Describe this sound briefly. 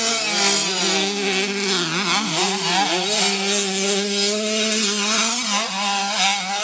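Small junior motocross bike engines revving hard as they ride the track, the pitch climbing and dropping again and again with throttle and gear changes.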